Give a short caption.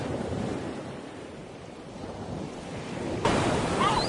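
Surf washing on a beach, swelling and easing back.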